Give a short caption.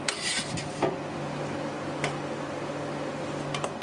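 Metal cooking utensil clanking and scraping against a pan while food is stirred: quick, irregular clinks over a steady background hum.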